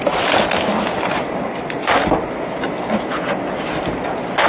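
Cardboard cartons and plastic-wrapped bundles of banknotes being handled: rustling and crinkling, with a few sharp knocks about two seconds in and again near the end as bundles are pulled out and set down.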